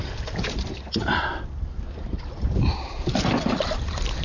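Irregular knocks and handling bumps aboard a small outrigger boat, over a steady low rush of wind and water.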